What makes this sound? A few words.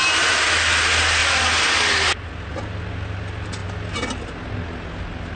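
angle grinder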